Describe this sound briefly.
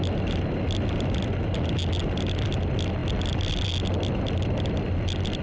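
Steady wind and road noise from a two-wheeler on the move, with a constant low hum. A high insect buzz comes and goes several times over the top.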